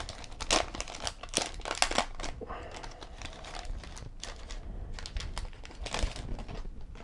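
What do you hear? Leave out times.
A 1990 Score baseball card wax pack being torn open by hand, its wrapper crinkling and tearing in sharp crackles.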